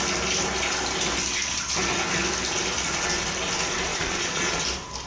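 Water running and splashing in a small washing area, stopping about four and a half seconds in.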